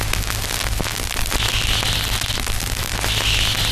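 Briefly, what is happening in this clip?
Vinyl LP surface noise in the unrecorded groove between songs: crackle and scattered clicks over a steady low hum.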